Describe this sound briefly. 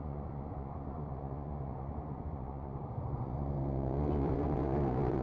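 Motor scooter engine idling while stopped at an intersection, with passing traffic.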